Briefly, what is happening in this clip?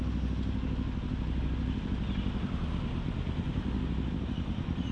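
Kawasaki Ninja 400's parallel-twin engine under way.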